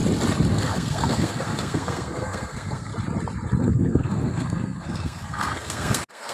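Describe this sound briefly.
Water splashing and sloshing as people wade and swim through a shallow river, many irregular splashes.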